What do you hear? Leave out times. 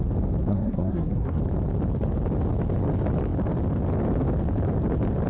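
A car at track speed heard through a microphone on its rear engine-lid grille: heavy wind buffeting with the car's running noise mixed in, a steady, dense rumble.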